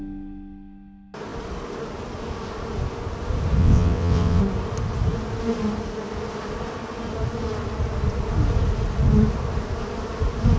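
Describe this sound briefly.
Honey bees buzzing in flight at a hive entrance: a steady hum of many wings.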